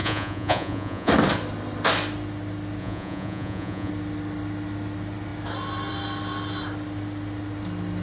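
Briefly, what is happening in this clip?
Perfecta 115 guillotine paper cutter running with a steady hum.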